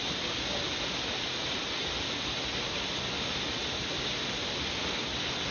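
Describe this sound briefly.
Waterfall pouring into a rock pool: a steady, even rush of falling water with a bright hiss.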